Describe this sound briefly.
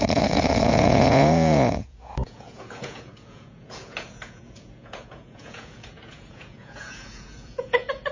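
A dog making two loud, rough, rasping noises.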